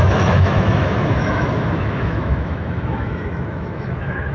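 Jet engine noise of a British Airways Airbus A320 climbing away after takeoff, a steady roar that fades as the aircraft recedes, its higher hiss dying away first.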